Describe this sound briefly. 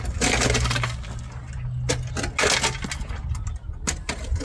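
Pickaxes striking into stony, dry soil.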